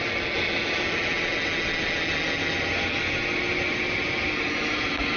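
BMX rear wheel spinning freely on its freshly regreased hub, a steady even whir. One faint click near the end.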